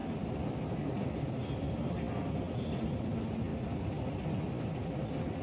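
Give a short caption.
Steady low rumble of a descending escalator in a metro station, running evenly without a break.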